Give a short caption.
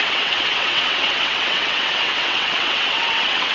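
Steady rush of a river running over a waterfall and shallow riffles.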